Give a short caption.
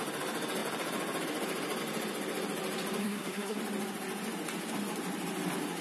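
Wide-format roll laminating machine running steadily, its rollers drawing a printed vinyl sheet through under the laminating film.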